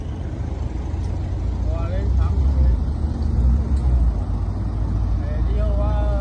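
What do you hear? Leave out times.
A steady low rumble of vehicle engines running, with people's voices talking faintly now and then in the background.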